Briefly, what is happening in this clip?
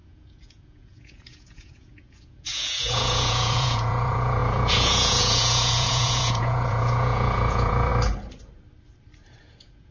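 Airbrush spraying paint in two spells.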